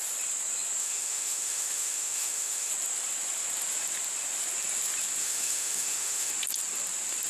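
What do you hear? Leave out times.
Insects chirring in one steady high tone, with scattered light knocks and clicks.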